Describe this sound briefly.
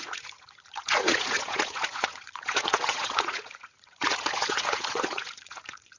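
Water splashing and trickling, in several stretches broken by short near-silent gaps, each stretch starting abruptly.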